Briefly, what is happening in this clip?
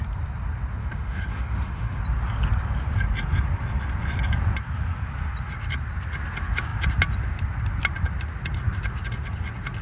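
Continuous rubbing and scraping of an abrasive tool working the rusty iron poor box, with many small ticks through it and a low hum underneath.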